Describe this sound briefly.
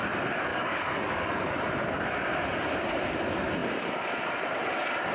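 Airbus A330-243's two Rolls-Royce Trent 700 turbofan engines at takeoff thrust during the takeoff roll: a loud, steady jet rush that holds its level throughout.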